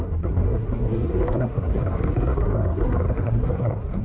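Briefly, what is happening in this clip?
Wind rushing over the microphone of a camera on a moving mountain bike, mixed with tyre noise on a dirt singletrack and frequent small knocks and rattles as the bike rides over bumps.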